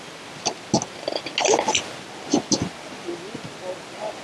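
Scattered sharp clicks and knocks from a spinning reel and rod being handled for a cast, the loudest about one and a half seconds in.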